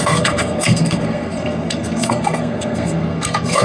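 Plastic drill body sliding and knocking into a perforated sheet-metal case: scattered light clicks and rubs, with a couple of sharper knocks near the end as it seats.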